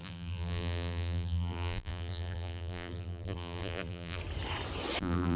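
Outdoor ambience: a steady high insect buzz over a low rumble, with a few light clicks and rustles near the end. The sound drops out for an instant twice.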